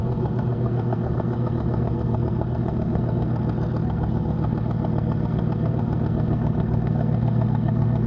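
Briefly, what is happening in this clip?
Diesel engine of a sand-carrying bulkhead boat running steadily, a low hum with a fast, even pulsing beat as the boat cruises past.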